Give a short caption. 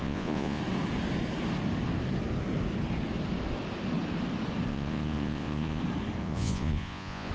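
Steady rush of water pouring through a dam spillway, with wind buffeting the microphone.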